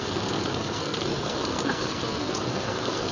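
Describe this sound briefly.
Heavy rain falling steadily onto a wet asphalt road: a dense, even hiss with many small drop splashes scattered through it.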